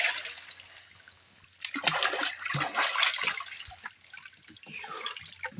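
A child swimming a frog kick, splashing and churning the water: a splash at the start, a longer run of splashes from about one and a half seconds in, and a short burst near the end.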